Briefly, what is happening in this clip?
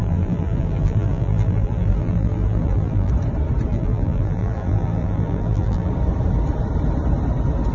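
Semi-truck cab interior while cruising on the highway: a steady, low rumble of the diesel engine and road noise.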